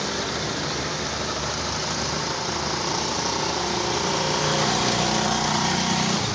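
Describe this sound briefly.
A motor engine running nearby, its sound wavering and rising and falling.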